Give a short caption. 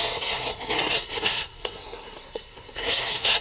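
Fiskars rotary cutter blade rolling along a ruler edge through four layers of t-shirt fabric onto a cutting mat.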